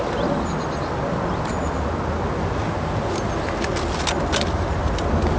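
Steady low outdoor rumble, with a few sharp clicks and taps from a small fish being handled and unhooked off a fishing pole's line, most of them between about three and four and a half seconds in.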